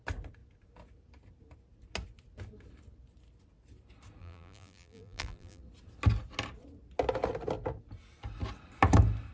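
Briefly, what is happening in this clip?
Irregular small clicks and taps of hobby work on plastic model-kit parts.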